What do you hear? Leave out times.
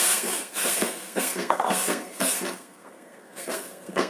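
Steel spoon stirring rice flour into boiling water in a stainless steel pot, scraping against the pot with sharp clinks.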